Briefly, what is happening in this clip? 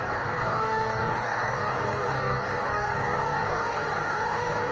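Cheerson CX-20 quadcopter's brushless motors and propellers, heard from the onboard camera in flight: a loud, steady whirring drone whose pitch shifts slightly a few times as the motors adjust their speed.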